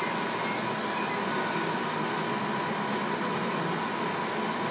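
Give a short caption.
Steady machine-like hum and hiss with a constant high tone, holding an even level.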